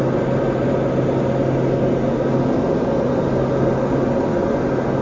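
Steady drone of a turboprop engine and propeller heard inside a small aircraft's cabin: a constant low hum and a higher steady tone over a rushing noise.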